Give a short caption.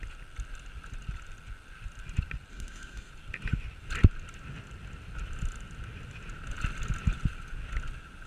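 Mountain bike rolling fast over a bumpy grass track: steady tyre and wind rumble on the microphone, a steady high whir, and sharp knocks and rattles as the bike hits bumps, several of them loud.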